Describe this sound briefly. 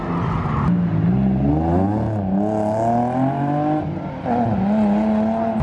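Modified car engines revving hard as cars pull away, climbing in steps through the gears.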